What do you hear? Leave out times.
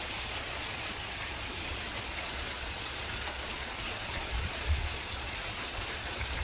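Steady rain falling on a yard and nearby surfaces, an even hiss throughout.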